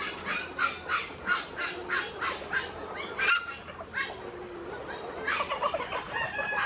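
Chickens squawking in a quick run of repeated calls, about three a second for some three seconds, then more clucking about five seconds in and a longer drawn-out call near the end.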